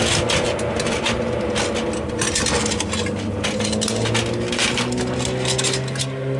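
Irregular clicks and knocks of a downlight housing and its metal clips being handled and pushed up into a soffit opening for a test fit, over a steady low hum.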